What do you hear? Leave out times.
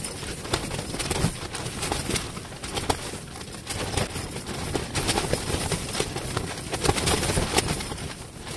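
Fabric of an ice-fishing tent rustling and flapping in gusty wind, with irregular knocks and crackles.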